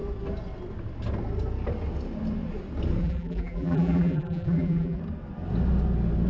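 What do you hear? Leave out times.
Toyota counterbalance forklift running and driving, heard from the driver's seat: a steady low hum with a whine that rises and falls in pitch as it moves.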